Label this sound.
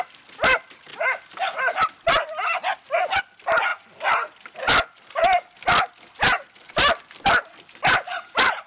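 dog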